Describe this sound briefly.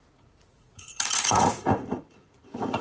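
Hands taking apart a mechanical coin bank: metal parts and a screwdriver clicking, clinking and knocking against the bank's metal base and the wooden tabletop.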